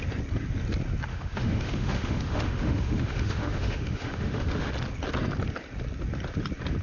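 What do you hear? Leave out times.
Wind buffeting the microphone of a mountain bike descending fast over rocky ground, with frequent clicks, knocks and rattles from the Commencal Meta Trail 29 full-suspension bike as its tyres hit rocks and steps.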